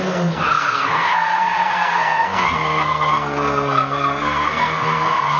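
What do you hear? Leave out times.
Rally hatchback sliding through a corner: a long, wavering tyre squeal over the engine held at steady revs.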